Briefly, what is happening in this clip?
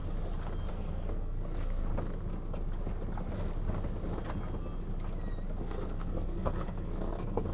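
Motorhome on the road: steady engine and road noise, with irregular clicks and rattles throughout.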